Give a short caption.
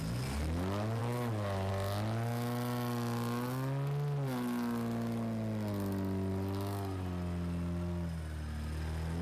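Off-road 4x4 engine revving hard under load, its pitch rising and falling again and again.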